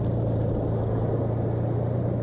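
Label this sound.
outboard motor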